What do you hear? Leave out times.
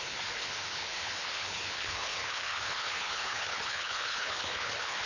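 HO scale model passenger train rolling along its track.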